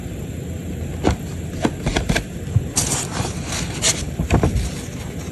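Crisp old paper banknotes being handled: a handful of short crinkles, rustles and light taps as one note is lifted off the stack and the next is laid out, between about one and four and a half seconds in.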